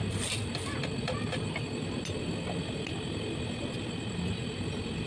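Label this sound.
engine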